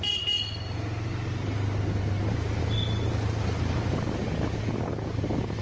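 Motorcycle engine running steadily while riding, with a horn beeping twice in quick succession about half a second in.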